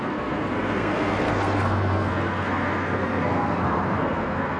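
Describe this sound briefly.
Steady outdoor road traffic noise, with no one speaking.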